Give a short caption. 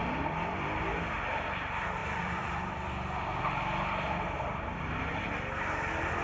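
Loud, steady motor-vehicle engine and road noise, with engine pitches gliding up and down several times.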